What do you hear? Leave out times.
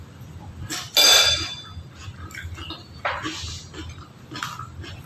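Metal spoons clinking and scraping against ceramic plates and bowls during a meal: scattered light clicks.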